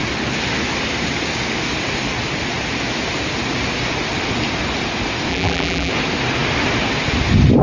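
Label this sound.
rain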